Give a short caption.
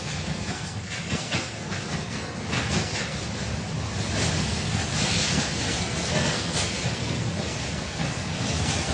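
Interior running noise of a 71-605A (KTM-5) tram car under way: a steady low rumble of motors and wheels on the rails, with occasional clacks from the wheels passing over the track.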